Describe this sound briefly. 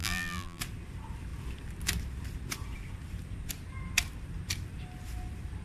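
A parang (machete) chopping and scraping through grass and weeds at ground level.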